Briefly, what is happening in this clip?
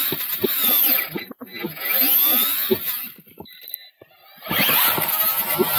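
Losi LMT RC monster truck's brushless electric motor whining up and down in pitch as it is revved in bursts, with the tyres spraying snow.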